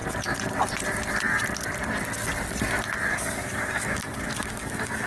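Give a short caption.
House crows and common mynas calling and chattering over one another while feeding, with a few short louder calls standing out and some sharp clicks.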